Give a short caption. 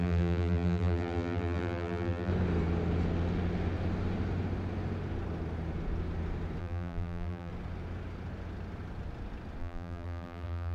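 New Holland 8970A tractor's six-cylinder diesel engine running steadily as it hauls a slurry tanker and trailer along the road, its note changing a few times.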